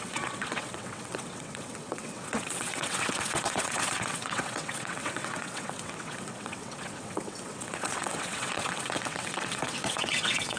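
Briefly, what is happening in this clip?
Meat boiling hard in a clay pot, the water bubbling and spitting with many small crackles.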